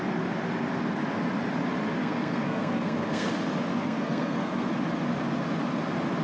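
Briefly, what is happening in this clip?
Montreal metro Azur train running on its rubber tyres through the tunnel, heard from inside the car as a steady rumble with a low hum.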